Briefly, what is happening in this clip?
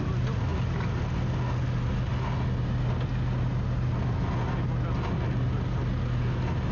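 Snowmobile engine running at a steady pitch, heard from on board the moving machine, with a constant low hum.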